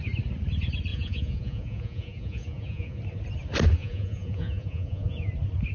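A golf iron striking a rubber bouncy ball off the turf on a full swing: one sharp crack a little more than halfway through. Small birds chirp in the background throughout.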